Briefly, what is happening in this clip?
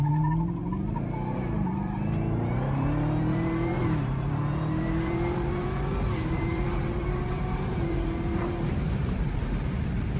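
Supercharged 6.2-litre V8 of a Chevrolet Camaro ZL1 at full throttle, heard from inside the cabin.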